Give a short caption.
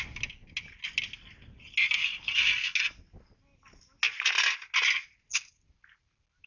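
A cast net's lead sinkers clinking and rattling against a metal basin as the net is handled and pulled out of it. The sound comes in several short bursts.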